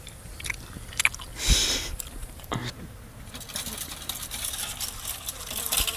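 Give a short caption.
Rustling and crackling handling noises.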